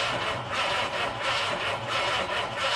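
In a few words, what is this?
car engine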